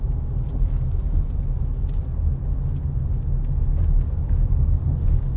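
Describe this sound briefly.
Car on the move: a steady low rumble of engine and tyres on the road, with a few short knocks from bumps.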